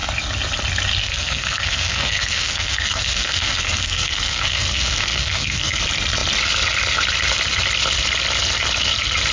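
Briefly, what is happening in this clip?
Hot oil bubbling and crackling steadily as a split テンス (razorfish) deep-fries unbattered in a wok.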